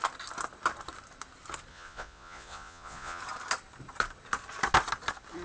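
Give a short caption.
A sealed box of Panini Select hockey cards being opened by hand.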